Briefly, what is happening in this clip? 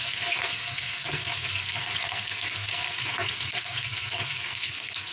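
Stingray pieces frying in oil in a nonstick wok.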